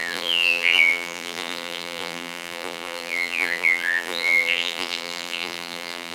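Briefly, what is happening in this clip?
Red-vented bulbul calling.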